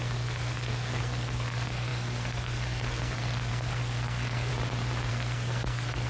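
Soundtrack noise from an old film print: a steady low hum and hiss, with faint scattered crackles and one sharp click near the end.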